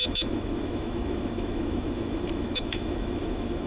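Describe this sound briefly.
Eachine PRO58 receiver module being worked through its menus with the selector wheel: about a dozen short, sharp ticks in uneven groups, some in quick pairs, each marking an input on the wheel.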